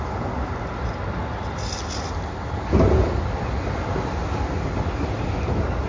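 Toei 5500 series train running at speed, heard from just behind the driver's cab: a steady rumble of wheels on rail. About two and a half seconds in, a sudden, loud, half-second whoosh as a red train passes on the next track.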